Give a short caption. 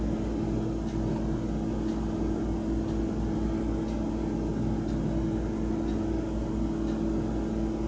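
Steady low electrical hum of room equipment.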